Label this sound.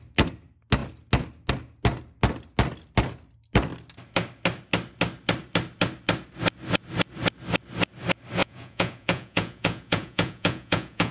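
hammer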